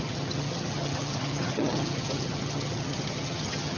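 Sliced onions sizzling in oil in a frying pan, a steady hiss, with one sharp knock a little under two seconds in and a small click near the end.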